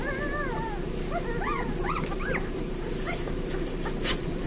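Five-day-old Bernese mountain dog puppies whimpering and squeaking while they nurse: several short, high, rising-and-falling cries in the first half, fainter ones after. A steady low hum runs underneath, and a sharp click sounds about four seconds in.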